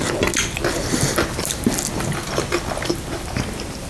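Close-miked eating sounds of people eating curry and flatbread with their hands: chewing and mouth clicks, with a few sharper smacks near the start and about half a second in.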